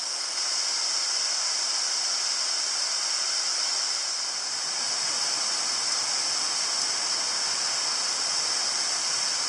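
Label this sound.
waterfall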